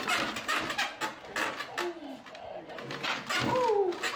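A dog whining in a few short falling whines, the longest near the end, among knocks and rattles on the wooden pen.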